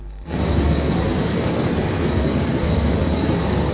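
Steady, even machinery noise in an ore-processing plant hall, with a low hum beneath it. It starts about half a second in and cuts off at the end.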